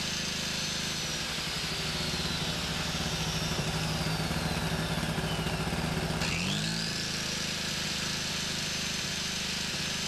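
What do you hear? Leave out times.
Small two-stroke petrol generator running steadily.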